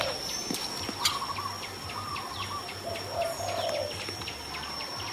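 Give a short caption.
Forest ambience: insects keep up a steady high-pitched drone with a fast ticking pulse.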